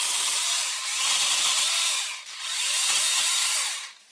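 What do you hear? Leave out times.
DeWalt battery-powered pole saw running in short bursts as its chain cuts overhead branches.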